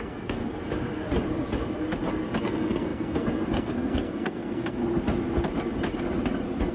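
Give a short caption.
Ex-Tokyu electric train (car 7305) departing and passing close by, its wheels clicking and clattering over rail joints in quick irregular succession, with a steady hum beneath.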